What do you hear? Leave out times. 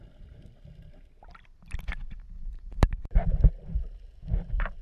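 Muffled underwater sea sound picked up by a submerged camera in its waterproof housing: low sloshing and gurgling with irregular dull thumps.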